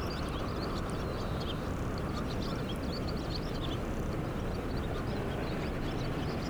진도 갯벌_exposed mudflat on Jindo...mudflat life stirring